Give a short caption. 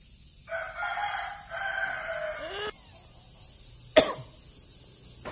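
A rooster crowing.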